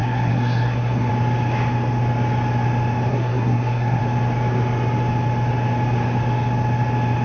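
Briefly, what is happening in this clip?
A steady low mechanical hum with a fainter, higher steady tone above it, unchanging throughout.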